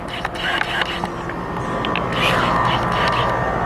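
Handling noise from a handheld camera being carried while walking, with faint clicks of footsteps over a low steady outdoor hum that grows slightly louder in the second half.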